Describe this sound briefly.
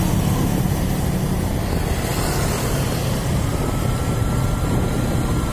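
Motorcycle engine running under way through city traffic, with steady road and wind noise, heard from the rider's seat.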